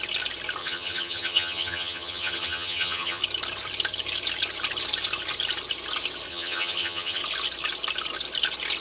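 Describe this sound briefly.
Aquarium water trickling and splashing steadily, a fine hiss with many small drips.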